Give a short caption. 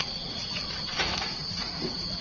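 Steady high insect chirring, with irregular short snaps and rustles of grass and weeds being pulled up by hand from soil.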